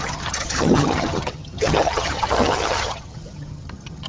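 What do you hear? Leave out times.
A hooked gar thrashing and splashing at the water's surface in bursts.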